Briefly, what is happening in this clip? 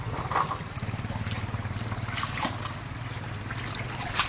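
Water sloshing and trickling at the bank.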